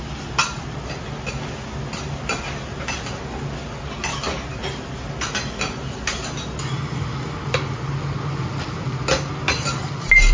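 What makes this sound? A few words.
griddle frying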